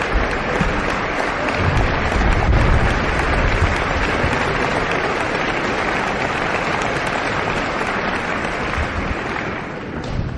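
Concert hall audience applauding, the applause dying away about nine and a half seconds in.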